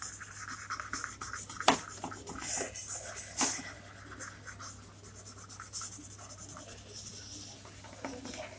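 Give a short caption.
Graphite pencil shading on sketchbook paper: faint, uneven scratching strokes, with a few sharper ticks.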